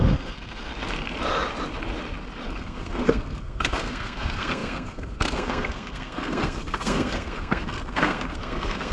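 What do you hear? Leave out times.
Wind buffeting the microphone over the rolling and rattling of a mountain bike on rock.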